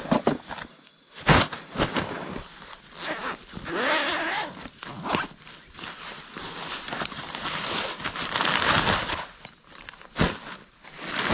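A packed dome tent being pulled from a backpack, slid out of its stuff sack and unrolled: nylon and plastic fabric rustling and crinkling in uneven swells, with scattered sharp clicks.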